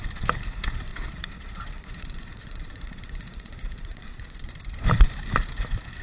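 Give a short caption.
Rigid 29er mountain bike rolling over a stony gravel track, with tyre noise, rattling from the bike and wind on the microphone.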